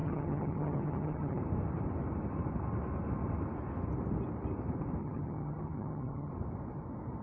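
Wind rushing over the microphone and road noise from a moving motorcycle, a steady rush that gradually quietens toward the end.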